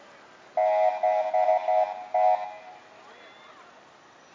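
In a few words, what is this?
car horn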